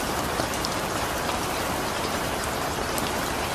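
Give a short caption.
Steady rainfall: a dense, even hiss with scattered sharp ticks of individual drops striking close by.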